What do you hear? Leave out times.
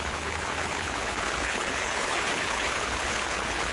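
Steady rain falling on leaves, soil and plant pots: a continuous patter of many small droplet taps.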